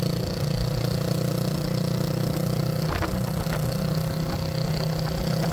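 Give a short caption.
A motor vehicle's engine running steadily with a low hum over a rough low rumble.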